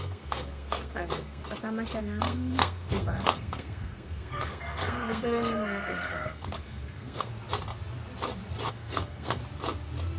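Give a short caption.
Light clicks and knocks from hands working at a kitchen table, over a steady low hum.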